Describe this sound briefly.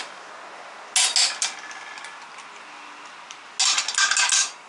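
Socket wrench ratcheting in short bursts of rapid clicks, with brief pauses, as bolts are run down and tightened on an aluminium engine block's lower crankcase.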